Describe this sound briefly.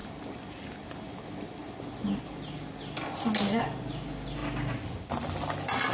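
Soup simmering in a stainless steel pot while chopsticks and a ladle stir it and knock against the pot.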